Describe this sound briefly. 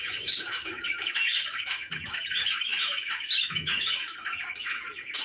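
A cage of pet budgerigars chattering and warbling continuously, with many short, sharp chirps and squawks standing out over the chatter.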